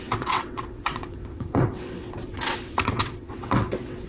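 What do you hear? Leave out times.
LEGO plastic pieces being handled and pressed onto a build: irregular sharp clicks and taps, some single and some in quick clusters.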